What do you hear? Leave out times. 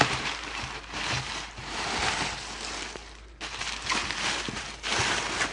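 Bubble wrap and a plastic bag crinkling and rustling in irregular surges as they are pulled off a cast-metal locomotive air-horn bell.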